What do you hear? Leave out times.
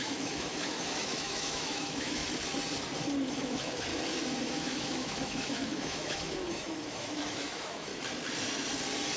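Onboard sound of an electric rear-wheel-drive RC drift car running on a smooth indoor track: a steady whir of motor and gears with hard tyres hissing as they slide. The motor pitch rises and falls a few times with the throttle.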